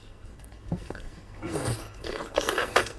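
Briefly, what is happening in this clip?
A kitchen knife paring the skin off a soft fruit, a series of sharp clicks.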